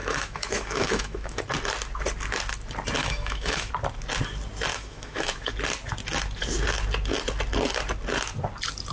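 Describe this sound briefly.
Close-up crunching and chewing of frozen, sugar-glazed cherry tomatoes (tanghulu-style): the hard candy shell cracks in a rapid run of sharp crunches.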